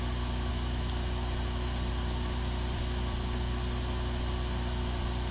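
Hard drive spinning with a steady hum and a few faint ticks. It sounds like a healthy drive, but it has disk firmware corruption and the computer cannot detect it.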